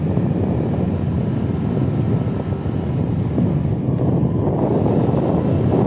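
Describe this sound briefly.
Wind buffeting the microphone: a steady low rumbling rush with no clear tone.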